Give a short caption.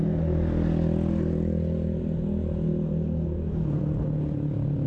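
Motorcycle engine running close by.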